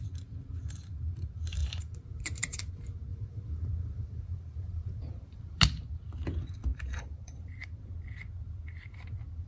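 Small metal chuck parts of a vintage Stanley egg beater hand drill being handled and taken apart: scattered light clicks and scrapes, with one sharp click about six seconds in. The chuck is inoperable, its jaw springs missing.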